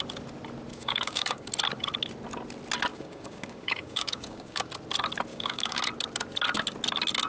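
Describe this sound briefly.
Irregular light metallic clicks and ticks as an oil seal is pressed into the cast-iron bevel gearbox housing with a seal driver.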